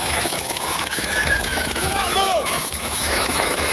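A police body-worn camera jostling as the officer runs through brush, with rustling undergrowth and footfalls. Over it come drawn-out shouted voices, a long call rising then falling in pitch near the middle.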